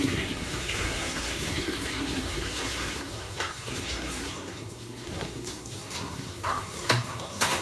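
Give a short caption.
Metal ladle stirring a wide metal pan of milky semolina halwa mixture as it cooks: liquid sloshing.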